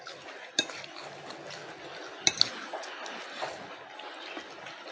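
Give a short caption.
Metal spoon scraping and clinking against a plate of rujak in sauce, with a handful of sharp clinks.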